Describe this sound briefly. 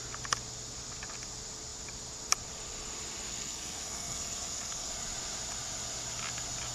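Steady outdoor ambience of insects trilling high and constant, over a low steady hum.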